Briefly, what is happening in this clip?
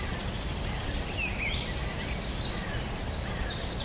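Outdoor ambience: a steady low rush of background noise, with a few short bird chirps coming and going.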